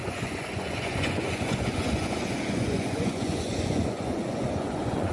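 Strong wind buffeting the microphone with a heavy, uneven rumble, over surf breaking and washing up a sandy beach.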